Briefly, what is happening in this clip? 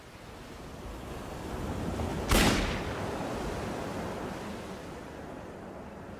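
Surf and wind rising in a swell.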